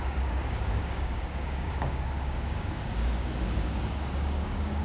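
Outdoor street ambience: a steady low rumble, with a short bump about four and a half seconds in.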